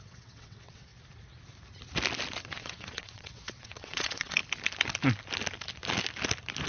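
Dry crinkling and rustling in short crackly bursts: a brief burst about one and a half seconds in, then a denser run through the last three seconds.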